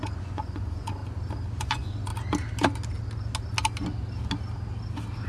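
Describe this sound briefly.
Scattered light clicks and taps of an Allen key and small metal parts as the screws holding a Philips Hue Lucca wall light's housing are undone, over a steady low hum.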